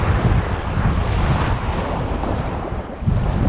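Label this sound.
wind and waves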